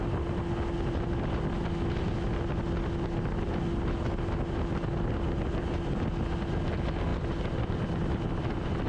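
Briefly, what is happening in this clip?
1971 Evinrude Sportster 25 hp two-stroke outboard (OMC 22 cubic-inch twin) running at a steady speed, pushing a small aluminum boat along, with wind buffeting the microphone.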